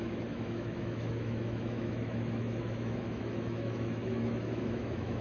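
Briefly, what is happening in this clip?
Steady hum of a red Meitetsu electric commuter train standing at the platform, its onboard equipment running: a constant low drone with a few fainter steady tones above it.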